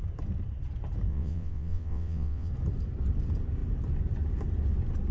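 A car driving over a rough, broken road whose old asphalt has been scraped off. It gives a steady low rumble with many irregular knocks and clatters from stones and bumps under the tyres.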